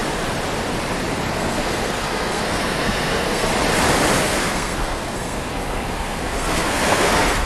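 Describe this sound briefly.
Ocean waves lapping and washing on the shore.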